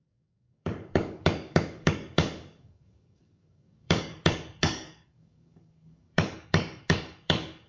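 Claw hammer striking metal to drive needle bearings into a Honda CB150R Pro-Link suspension linkage. There are thirteen sharp, ringing blows in three quick runs of six, three and four, about three a second, then a light clink near the end.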